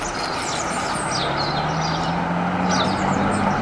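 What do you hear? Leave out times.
Outdoor ambience: small birds chirping in short, quick high notes over a steady low background rumble.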